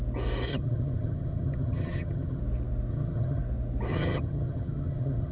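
Barn owl hissing calls: three short, raspy hisses about two seconds apart, the middle one fainter, over a steady electrical hum.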